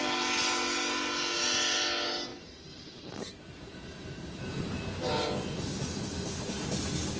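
BNSF diesel freight locomotive's air horn sounding one long blast, then a short toot about three seconds later. A train of tank cars rolls past with a steady rumble and wheels clacking over the rail joints.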